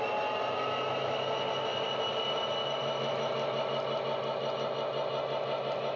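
Class 66 diesel locomotive sound from an ESU LokSound decoder, played through a small speaker in an OO-gauge model: the EMD two-stroke V12 running steadily under power, with a high whine rising slowly in pitch.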